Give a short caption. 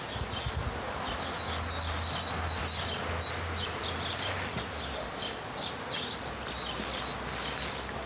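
A honeybee swarm flying around a tree: a faint buzz of many bees in the air, now and then a louder low buzz as bees pass close, over steady faint high chirping.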